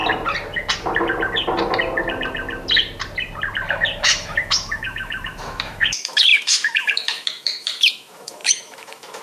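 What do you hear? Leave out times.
Budgerigar courtship warble: a fast, chattering run of chirps and clicks, the sound a budgie makes while courting its mate.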